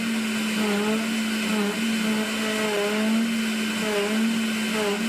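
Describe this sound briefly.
Makera Z1 desktop CNC mill's spindle turning at about 13,000 rpm while a 6 mm single-flute end mill cuts a pocket in aluminium.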